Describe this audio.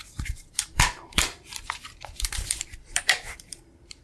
Taurus G2c Misc. Foley
Miscellaneous magazine release, reload, racking, and handling of my 9mm Taurus G2c. Multi-purpose. Recorded indoors using a Blue-Yeti microphone. Cleaned in Audacity.
9mm, action, firearm, foley, game, glock, gun, handgun, handle, handling, metal, military, misc, miscellaneous, pistol, police, rack, racking, reload, shooter, slide, Taurus, war, weapon